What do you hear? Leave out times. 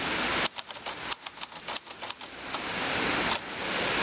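1943 Hermes Baby portable typewriter being typed on.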